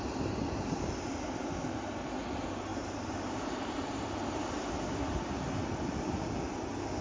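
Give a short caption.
Large engine of construction machinery running steadily, a continuous drone with no breaks.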